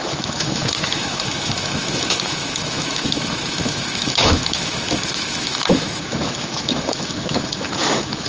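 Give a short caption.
Open wood fire crackling in a fire pit, with a handful of sharper pops among the small clicks.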